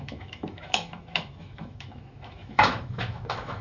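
Scattered light clicks and knocks of hands working the plumbing fittings and valve at a wall-mounted water filter, with a sharper click about a second in and a brief louder rustle near the end.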